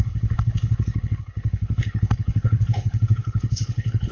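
Motorcycle engine running at low, steady revs with a rapid, even pulsing beat as the bike rolls slowly.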